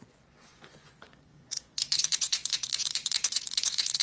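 About two seconds of near silence, then a fast, irregular run of small sharp clicks: dice rattling as they are shaken.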